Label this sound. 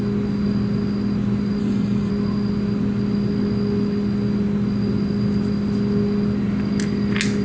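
room hum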